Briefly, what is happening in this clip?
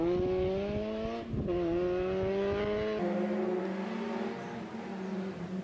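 Peugeot 106 N1600 race car's four-cylinder engine driven hard through a slalom. It revs up, drops back and revs up again over and over as the driver accelerates, shifts and brakes through the turns.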